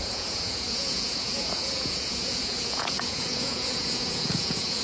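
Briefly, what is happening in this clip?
Insects chirring in a steady, high-pitched, unbroken drone.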